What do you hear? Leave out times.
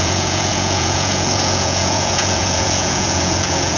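Tractor-driven gram (chickpea) thresher running steadily under load, its threshing drum and fans mixed with the tractor's diesel engine at steady revs.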